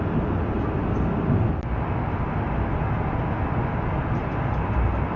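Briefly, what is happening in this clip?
Steady cabin noise inside a passenger airliner: the jet engines and airflow make a continuous rumbling hiss with no clear tone.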